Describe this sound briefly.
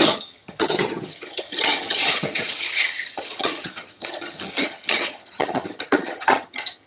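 Plastic wrap and the packaging of a trading-card hobby box crinkling and crackling as the box is unwrapped and opened and its foil card packs are handled, with many sharp taps and clicks.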